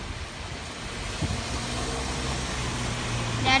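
Motor vehicle engine running in the street, a steady low hum that sets in about one and a half seconds in over low background rumble.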